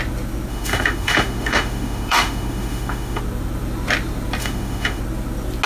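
Irregular sharp clicks and taps of a metal fork against crisp hard taco shells and a metal bowl as shredded lettuce is loaded in, the loudest about two seconds in and near the end.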